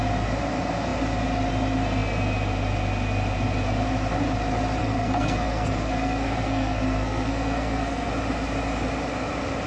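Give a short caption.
JCB tracked excavator's diesel engine running steadily under digging load, a continuous low hum with steady engine tones.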